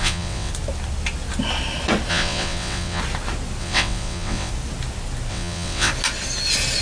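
A handful of sharp metallic clicks and light knocks as a Winchester Wildcat .22 rifle is handled and its takedown button is pressed with an improvised tool; the loudest click comes a little over one and a half seconds in.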